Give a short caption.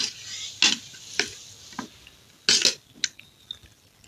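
Eating at a table: a metal spoon clinking and scraping against plates in an irregular string of sharp clicks, with chewing between them.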